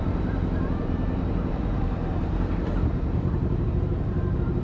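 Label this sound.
motorcycle engine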